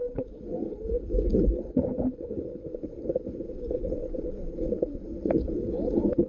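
Muffled sound of water heard by a microphone held underwater in shallow water: a dense low churning rumble with gurgles, broken by scattered sharp clicks and knocks.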